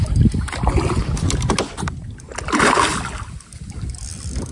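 Hooked fish thrashing and splashing at the water's surface right beside the boat, with the loudest splash about three seconds in, over a steady low rumble.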